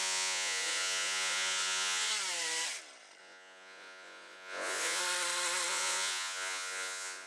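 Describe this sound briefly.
Husqvarna T540XP two-stroke top-handle chainsaw cutting through maple limbs at full throttle. The engine pitch sags and recovers as the chain bites.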